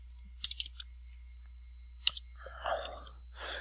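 A few sharp clicks from a computer keyboard and mouse as an amount is typed into a field. There is one click at the start, a quick run of three or four about two-thirds of a second in, and one more a little past two seconds.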